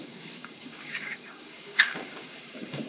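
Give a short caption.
Small plastic lids clacking and sliding on a wooden floor as a kitten bats them about, with several sharp clicks spread out among quieter scuffing.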